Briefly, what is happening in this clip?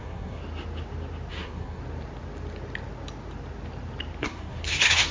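Close-up eating sounds.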